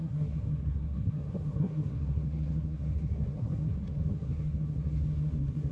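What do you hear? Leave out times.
Chevrolet Silverado 2500HD pickup's engine idling with a steady, even hum.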